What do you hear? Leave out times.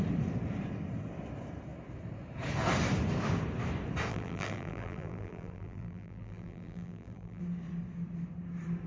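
CSX freight cars rolling past slowly during switching, a steady rumble of wheels on rail.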